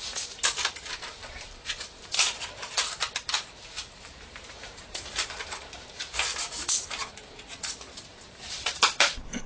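Irregular light clicks, taps and knocks of a spirit level and wooden frame being handled on a concrete floor.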